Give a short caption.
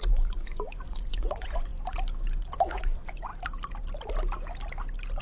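Running water trickling and pouring without a break, full of small irregular splashes, over a faint steady hum.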